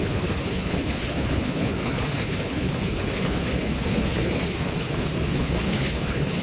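Steady low rumble of a parked airliner at the gate, with a faint high steady whine above it.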